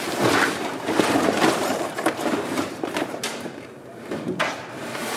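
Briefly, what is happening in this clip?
A heavy canvas soft top being hauled over a Land Rover's hood frame: the canvas rustles and flaps in swelling bursts, with scattered clicks and knocks of its fittings.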